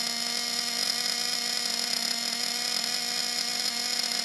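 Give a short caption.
Nitro RC car engine running at a steady high pitch.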